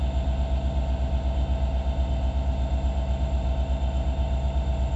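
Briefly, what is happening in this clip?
EMD 710 diesel engine of a BNSF SD70ACe locomotive idling steadily shortly after a cold start: an even low drone with a constant higher hum, no change in speed.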